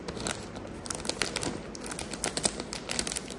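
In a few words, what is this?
snack packet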